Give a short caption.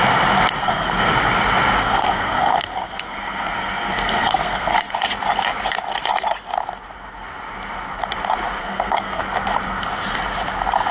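Skis scraping and chattering over hard-packed snow on a downhill run, with wind rushing over the microphone.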